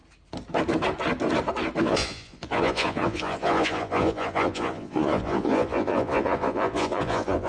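A stick rubbing rapidly back and forth over the backing sheet of a rub-on decor transfer, burnishing it onto a painted surface. The scraping comes in three runs of about two seconds each, with short pauses between them.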